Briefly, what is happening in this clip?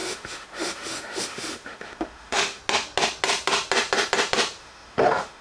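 Glued wooden box joints being pressed together by hand, wood knocking and rubbing in short strokes.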